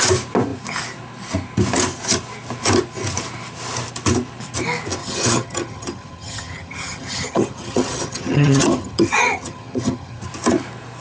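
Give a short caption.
A baby's hands scratching, tapping and slapping at a cardboard box.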